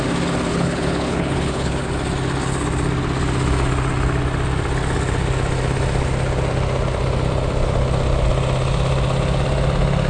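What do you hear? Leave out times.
Big articulated tractor diesels running steadily under load while pulling tillage implements.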